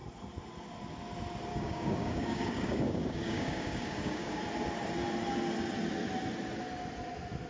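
EN98A electric multiple unit going by on the track next to the platform: the rumble of its wheels on the rails swells as it passes, together with a whine that slowly falls in pitch. The sound eases off as the train moves away.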